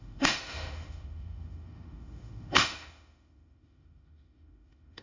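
Two heavy hammer blows on a flat steel sheet, about two seconds apart, each a sharp crack with a short metallic ring.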